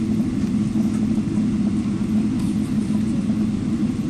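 Steady loud rumble inside an airliner cabin as the plane rolls along the runway: jet engine noise mixed with the rumble of the wheels.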